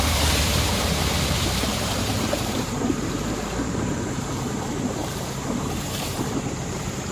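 Rushing water and wind noise from a boat under way on a river, with a low hum underneath. The rush is strongest at first and eases about two and a half seconds in, and a single sharp knock sounds near the end.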